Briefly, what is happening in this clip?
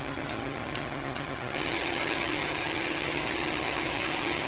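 Sawmill engine running steadily, with a few sharp metal knocks as the log clamps on the carriage are set.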